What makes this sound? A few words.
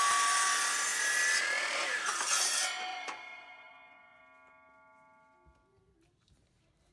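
miter saw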